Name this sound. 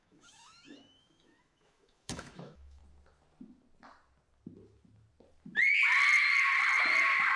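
scream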